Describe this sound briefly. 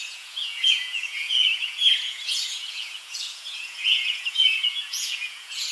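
Small birds chirping and twittering continuously: a dense run of short, high calls overlapping one another.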